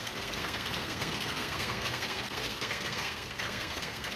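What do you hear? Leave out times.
Heavy rain mixed with hail falling on interlocking concrete paving stones: a steady, dense patter of countless small impacts.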